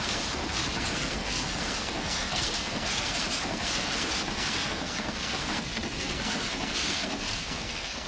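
Pak Business Express passenger train passing close by at about 104 km/h: a loud, steady rush of coaches with the clatter of wheels over the rail joints.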